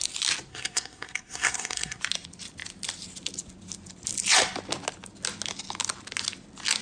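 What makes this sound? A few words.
masking tape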